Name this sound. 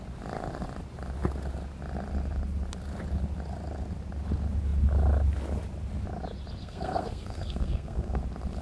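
cat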